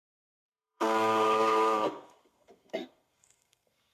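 Handheld pneumatic cutting tool running at one steady pitch for about a second, cutting the plastic front body panel of a golf cart, then shutting off and dying away; a faint knock follows about a second later.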